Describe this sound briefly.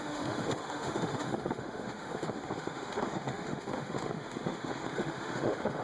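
A 1946 Farmall A's four-cylinder engine running steadily under belt load, driving a 1916 Williams gristmill with 30-inch stones, with a steady hum over the engine.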